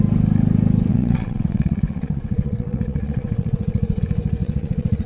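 Vespa GTS scooter's single-cylinder engine running at low speed. About a second and a half in the throttle eases off and it drops to a quieter, even throb as the scooter rolls along slowly.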